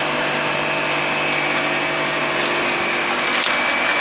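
Steady electrical hum with hiss from the equipment at the base of a wind turbine, with a few short clicks about three and a half seconds in and again near the end.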